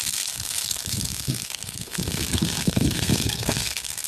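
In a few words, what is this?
griddle sizzle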